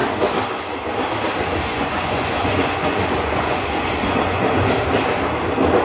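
Running sound of a JNR 50-series passenger coach: a steady rumble of wheels on rail, with a thin high squeal of the wheels from about a half to four and a half seconds in.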